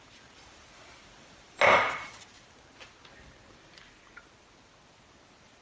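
A single sharp knock, an object set down hard on the kitchen counter, dying away over about half a second, followed by a few faint ticks.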